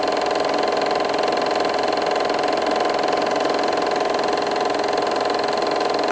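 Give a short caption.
8mm film projector running: an even mechanical whir with a constant hum that does not change.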